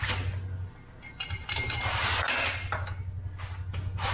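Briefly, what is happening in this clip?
Breaker bar and socket straining on a seized camshaft sprocket bolt of a Subaru EJ25 flat-four.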